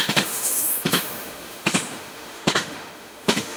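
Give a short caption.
Norfolk Southern freight train passing close by.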